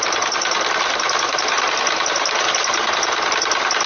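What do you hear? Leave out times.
Small engine of a water pump running steadily at a constant speed, draining the pond.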